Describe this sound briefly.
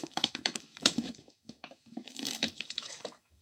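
Rustling and crinkling as things are rummaged through by hand, with many sharp clicks and knocks scattered throughout.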